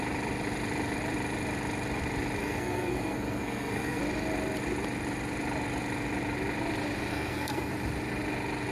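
Vauxhall Corsa's engine running steadily at idle, with one short click about seven and a half seconds in.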